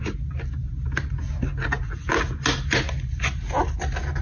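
Hands handling a cardboard album box and working its sleeve open: light scrapes and taps, with three sharp clicks close together a little over two seconds in.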